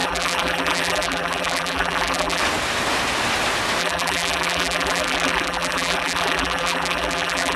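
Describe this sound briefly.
Steady rain falling on a corrugated tin roof, with water streaming off the roof's edge: an even, unbroken hiss.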